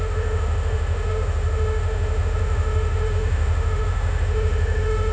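Diesel passenger train standing at the platform with its engines idling: a steady low rumble with a constant whine over it that does not change.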